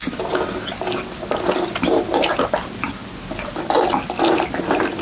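Close-miked chewing and mouth sounds of a person eating chicken biryani, a run of irregular short clicks and smacks. About four seconds in come sips through a plastic straw from a cup of drink.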